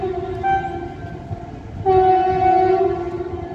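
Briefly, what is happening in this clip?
Locomotive air horn of an approaching train sounding in long blasts.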